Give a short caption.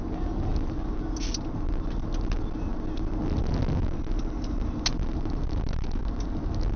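Car driving along a road, heard from inside the cabin: a steady, loud rumble of engine and tyre noise.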